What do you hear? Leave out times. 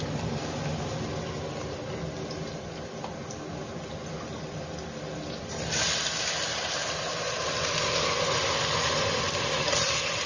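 Chopped onion, carrot, celery and red pepper frying in oil in a stainless steel pot, sizzling steadily.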